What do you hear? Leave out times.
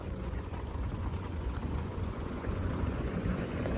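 Rainy street ambience: a steady wet hiss, with vehicle tyres swishing along the wet road.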